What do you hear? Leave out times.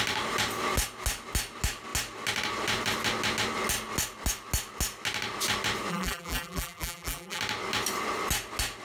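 Hand hammer striking a gyuto knife blade on a steel post anvil.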